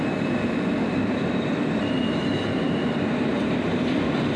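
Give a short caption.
New York City Subway G train heard from inside the car as it pulls out of a station and runs into the tunnel: a steady rumble and rattle of the wheels on the track.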